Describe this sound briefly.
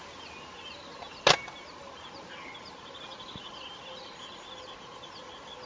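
Many birds chirping and calling in short notes, over a faint steady drone.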